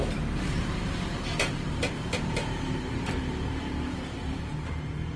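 Metal spoons clinking against the glasses they stand in, several sharp clinks over about two seconds, over a steady low hum of passing traffic.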